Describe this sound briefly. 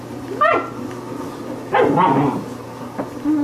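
German shepherd puppy play-barking.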